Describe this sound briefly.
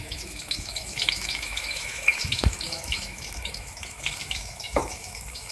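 Besan-battered spinach pakoras deep-frying in hot oil in a steel kadhai: a steady sizzle with many small crackles and pops as fresh battered pieces go into the oil.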